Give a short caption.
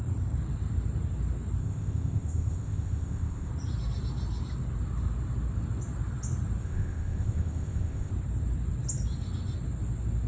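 Steady, high-pitched drone of summer insects such as crickets, with short bird chirps here and there, over a low steady rumble.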